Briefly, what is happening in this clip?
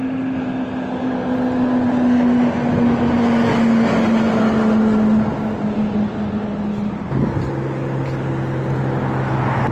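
Street traffic passing close.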